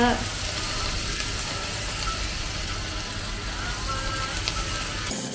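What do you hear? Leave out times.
Chicken pieces sizzling in a frying pan.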